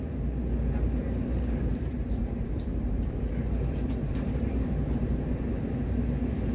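Interior running noise of a WMATA 2000-series Metrorail car in motion: a steady low rumble of the wheels on the rails and the car's traction drive. A short steady tone sounds near the end.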